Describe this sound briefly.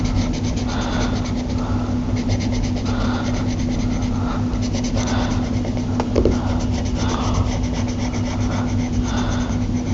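Black colour pencil shading on paper: continuous scratchy rubbing of short back-and-forth strokes.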